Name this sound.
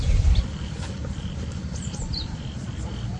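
birds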